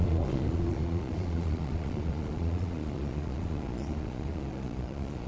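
MTR M-train electric multiple unit pulling out of the platform: a low rumble of wheels and traction motors that slowly fades as the train moves away.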